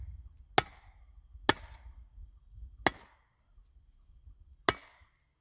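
Sledgehammer blows driving a post spike anchor into the ground: six sharp strikes, roughly one a second, with a longer pause before the last.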